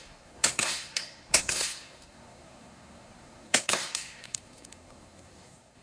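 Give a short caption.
Air Venturi Avenger .22 PCP air rifle shots and pellet hits on plastic toy targets.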